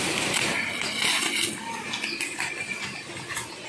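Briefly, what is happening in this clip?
Footsteps on dry leaf litter and twigs.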